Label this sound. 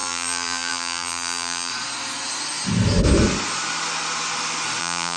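angle grinder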